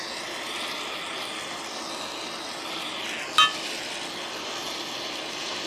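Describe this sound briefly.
An oxy-fuel torch burning with a steady rushing hiss as its low flame is played over a ceramic melting dish to preheat it gently so it won't crack.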